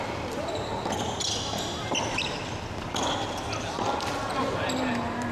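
A doubles rally with small rackets: several sharp hits of racket on ball and ball on floor, with sneakers squeaking on the wooden gym floor in an echoing hall.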